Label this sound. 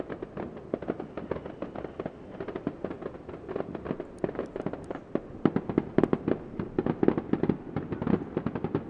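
fireworks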